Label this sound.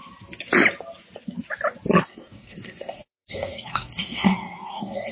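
animal chirps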